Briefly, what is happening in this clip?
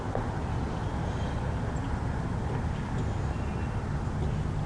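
Outdoor woodland ambience.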